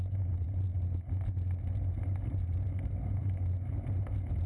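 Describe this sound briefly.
Steady rumble of wind buffeting and road vibration picked up by a GoPro Hero 2 mounted on a bicycle's seat post as the bike rolls along a paved path. The low rumble is loud and unbroken throughout.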